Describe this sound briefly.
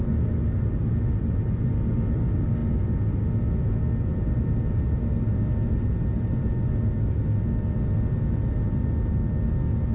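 Boeing 737-800's CFM56-7B jet engines at taxi thrust, heard from inside the cabin as a steady rumble and hiss.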